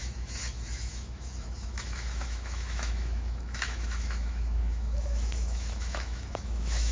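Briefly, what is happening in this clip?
Newspaper strips rustling and scraping on a concrete floor as they are folded and pressed flat by hand.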